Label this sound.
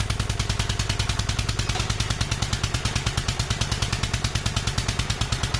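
lawn tractor engine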